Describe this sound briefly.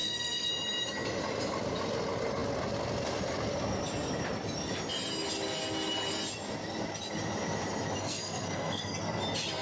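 Passenger cars rolling slowly past on steel wheels, with a steady rumble and the wheels squealing against the rails in thin high tones that come and go.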